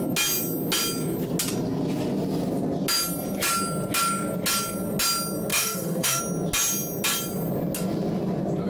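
Hand hammer striking a red-hot steel sword blade on an anvil: sharp blows about two a second, each with a ringing note, broken twice by a short pause.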